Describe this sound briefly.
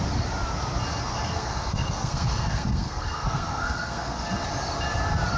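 Passenger train cars rolling away on curved track: a steady low rumble with irregular thumps of wheels over rail joints, and faint squealing tones that rise and fall.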